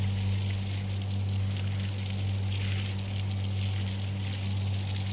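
Wash water gushing and splashing across a flat concrete roof, over a steady low electric motor hum.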